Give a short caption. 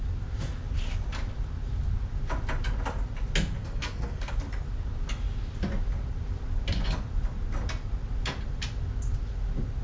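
Irregular light clicks and ticks as a flexible water-heater supply hose and its threaded fitting are handled and screwed onto the heater's pipe connection by hand, over a steady low hum.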